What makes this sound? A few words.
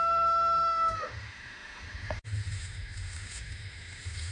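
rooster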